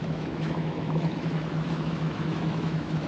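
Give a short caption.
Wind on the microphone and choppy bay water splashing against shoreline rocks, with a steady low hum underneath.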